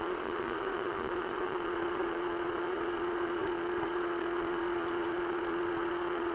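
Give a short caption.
Steady background hum and hiss with one low tone that holds without change: the drone of a running fan.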